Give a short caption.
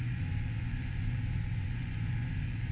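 John Deere tractor engine droning steadily, heard from inside its cab while it pulls a grain cart.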